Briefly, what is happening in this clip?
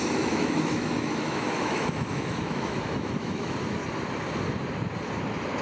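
Road traffic at a busy intersection.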